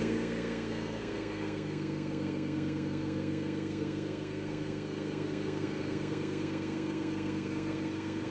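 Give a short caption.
Honda D15B 1.5-litre four-cylinder engine in a Honda Del Sol, cranked on the starter for a moment.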